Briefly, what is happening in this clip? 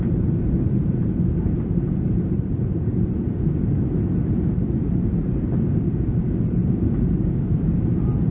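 Steady low rumble of a Boeing 737-800's CFM56-7B engines and the rushing airflow, heard from inside the cabin at a window seat in flight.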